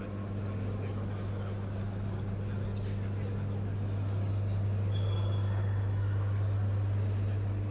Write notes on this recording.
Tate Modern entry hall drone London UK